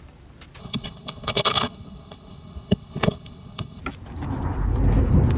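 Thin laser-cut plywood puzzle pieces being handled and fitted together: scattered small wooden clicks and a brief scrape about a second in, then one sharp snap just after two and a half seconds in as a piece is pressed into place. A soft rustle of handling follows near the end.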